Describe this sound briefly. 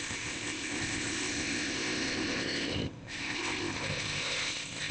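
Power tool cutting into wood, running in long stretches broken by a few brief pauses where the tool comes off the work.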